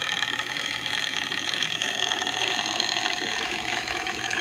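HO scale Dockside switcher locomotive running slowly, its small electric motor and gearing giving a faint steady whir. The motor and drive have been freshly cleaned and oiled.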